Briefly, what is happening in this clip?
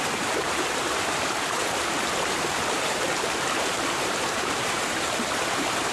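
Two recordings of steady rushing water.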